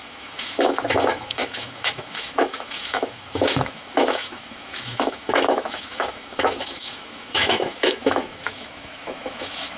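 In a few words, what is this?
knocking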